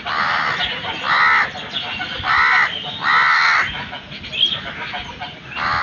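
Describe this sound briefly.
House crows cawing.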